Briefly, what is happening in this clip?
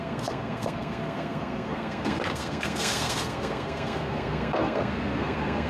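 Kitchen work sounds.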